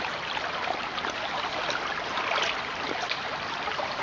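Shallow creek water babbling and trickling close by, with many small splashes and drips as a dog wades through it.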